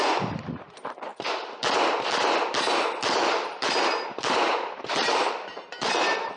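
A rapid string of pistol shots, about two to three a second, fired in an IPSC course of fire, with steel targets ringing faintly after some hits.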